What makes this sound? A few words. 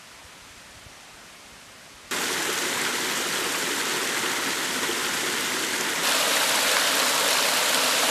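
stream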